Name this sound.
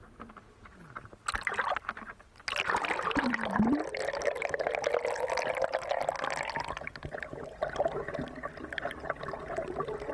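water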